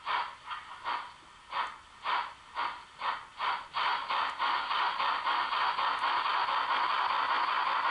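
Steam exhaust chuffs from the DCC sound decoder of a Bachmann OO gauge Peppercorn A1 Pacific model, played through its small onboard speaker. The beats come about two a second at first and quicken steadily as the locomotive gathers speed, until by about halfway they run together into a rapid chuffing.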